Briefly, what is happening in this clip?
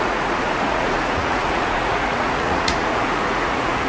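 Steady hiss of rain.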